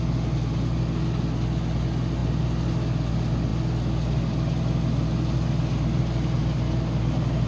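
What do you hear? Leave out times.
Tracked rice combine harvester's diesel engine running steadily under load while it cuts and threshes rice: a deep, even drone.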